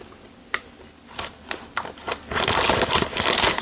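Plastic candy wrappers crinkling as they are handled: a few light clicks and rustles at first, then a dense spell of crinkling in the second half, with a light knock near the end.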